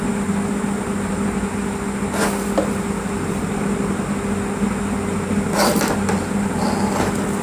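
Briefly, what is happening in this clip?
Steady low hum with a few soft knocks and rustles as a metal-cased battery charger and its leads are handled and turned over.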